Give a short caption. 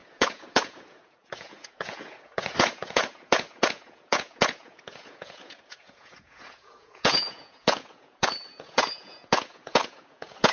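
Glock 34 9 mm pistol fired rapidly in quick strings of shots, with short gaps as the shooter moves between positions.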